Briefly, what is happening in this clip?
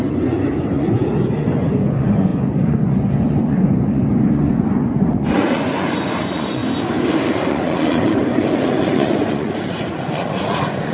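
Jet engines of a formation of aerobatic display jets flying overhead, a steady loud roar that swells and fades as they pass.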